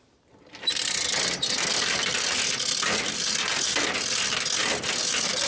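Hand chain hoist being hauled to lift a pickup bed: its chain rattles through the block and the ratchet clicks rapidly and continuously, starting about half a second in.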